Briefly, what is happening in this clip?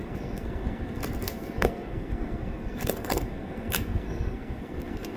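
Hands handling a tape-bound plastic container and its paper and plastic wrapping: scattered crinkles and light clicks.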